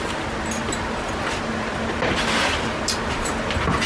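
Dry breading mix poured from its box into a plastic shaker container, with a sharp knock about two seconds in and two lighter clicks after it as the plastic container is handled.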